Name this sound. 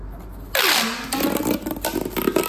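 pop tube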